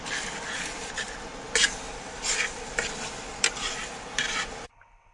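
Metal spoon stirring a thick sauce in a stainless steel pan on an induction cooktop, with six or so short scrapes against the pan, over a steady electrical hum. The sound drops away suddenly about four and a half seconds in.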